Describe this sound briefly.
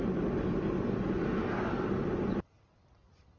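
Steady engine and road noise of a car driving, heard from inside the cabin.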